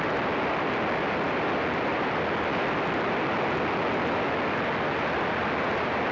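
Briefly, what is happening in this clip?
Steady engine and airflow noise of a light propeller aircraft in cruise flight, even and unchanging throughout.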